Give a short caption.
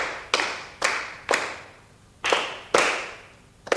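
Hand clapping of a rhythm in two-four time.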